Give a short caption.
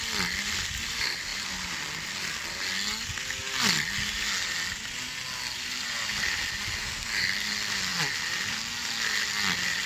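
Small cordless electric string trimmer running, its spinning nylon line whirring as it cuts grass, the motor pitch dipping and rising again and again as the line meets the grass.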